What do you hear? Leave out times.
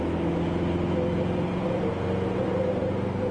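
Car engine and road noise heard inside the cabin while driving.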